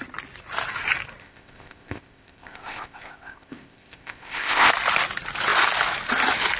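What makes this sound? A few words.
dry leaves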